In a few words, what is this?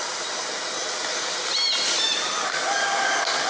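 animal call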